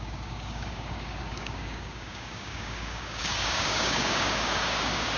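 Small waves washing up a sandy shore over a low rumble of wind on the microphone; about three seconds in, a louder hiss of surf sets in and holds.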